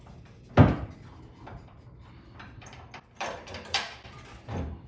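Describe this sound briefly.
Metal hitch mounting bracket knocking and scraping against a pickup truck's steel frame as it is worked into position by hand. There is a series of irregular clanks and short scrapes.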